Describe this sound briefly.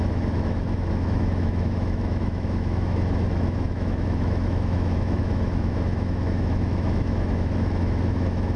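Robinson R22 helicopter in steady flight, heard from inside the cabin: a loud, unchanging drone of its four-cylinder piston engine and rotors, a deep hum with steady higher tones above it.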